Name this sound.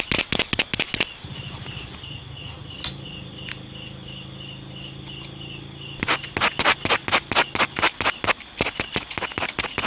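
knife chopping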